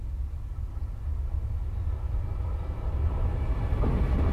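JR Freight EH500 electric locomotive hauling a container train, approaching and growing steadily louder. About two and a half seconds in, its running noise swells with a few steady higher tones as it draws close.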